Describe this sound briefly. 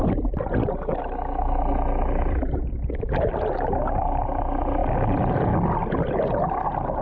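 Lobster boat's engine running at idle with water around the hull, heard through a GoPro held over the sea.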